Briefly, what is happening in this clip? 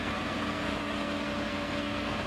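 Fire brigade turntable ladder truck's engine running steadily to drive the ladder's hydraulics.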